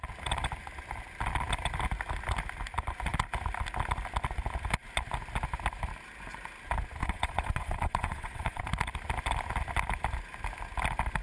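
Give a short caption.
Go-kart engine running at speed, its pitch rising and falling as the throttle is worked through the corners, mixed with heavy wind buffeting on the onboard microphone.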